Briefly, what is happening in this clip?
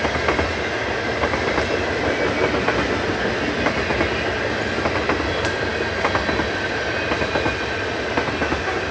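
Freight train of tank cars rolling past: a steady rumble with the clickety-clack of wheels over rail joints and a faint, thin high squeal from the wheels.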